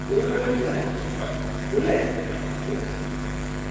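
Steady electrical mains hum from the band's amplifiers and PA speakers, with a voice heard briefly three times over it.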